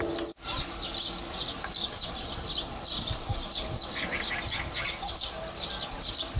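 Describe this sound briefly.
Small birds chirping.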